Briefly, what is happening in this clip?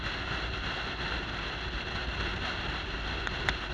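Steady wind rush and road noise from a vehicle driving at highway speed, with low wind buffeting on the microphone.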